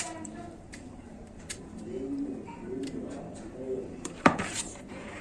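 A dove cooing softly in a run of low, rounded coos. A sharp metal clink sounds about four and a half seconds in, the steel ladle knocking against the bowl or tray as batter is poured into paper cupcake liners.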